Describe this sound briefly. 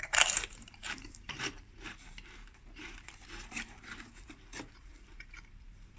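A person chewing Pringles potato crisps: steady crunching and chewing.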